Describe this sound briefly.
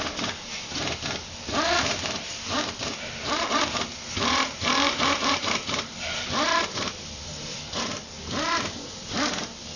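Small handheld power driver running valve-body bolts on a U441E automatic transaxle.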